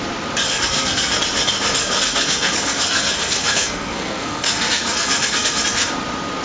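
Hand wire brush scrubbing a freshly MIG-welded aluminium joint to clean off the soot and oxide: rapid back-and-forth scratching in two long spells with a short pause between, and a third spell starting near the end.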